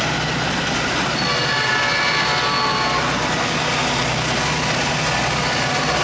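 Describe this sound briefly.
Metra diesel locomotive's engine running steadily under power as a commuter train of bilevel coaches moves off, with a low steady drone and the rumble of the cars.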